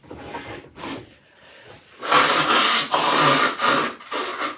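A person's breath noises: a few short ones, then a longer rough stretch lasting about two and a half seconds.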